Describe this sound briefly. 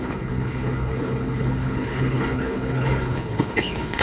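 Players calling out across an open cricket field.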